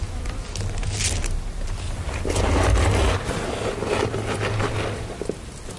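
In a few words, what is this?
rustling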